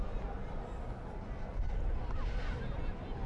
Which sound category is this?
Soundscapes > Urban